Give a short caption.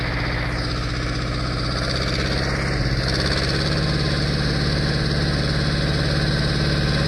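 Boat engine running steadily with an even hum. It grows slowly louder.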